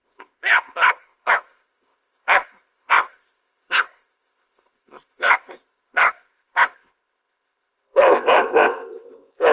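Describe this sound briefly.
Dog barking.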